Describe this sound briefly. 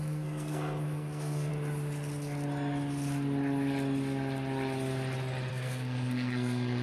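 A motor drone: one low hum with overtones that grows steadily louder and slowly sinks in pitch.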